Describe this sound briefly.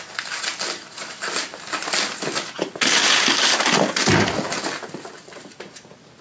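Newspaper crinkling and rustling in irregular bursts as a Yorkshire terrier grabs and shakes it on the carpet.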